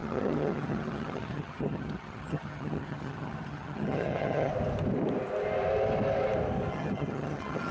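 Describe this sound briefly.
Victorian Railways R-class steam locomotive R707 working under steam, its exhaust giving a continuous, uneven chuffing.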